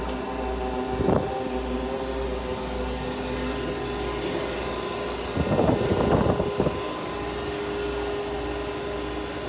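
Steady drone of a yacht's engine-room machinery running, with a low, evenly pulsing hum and several steady tones over it. A sharp knock comes about a second in, and a cluster of knocks near seven seconds.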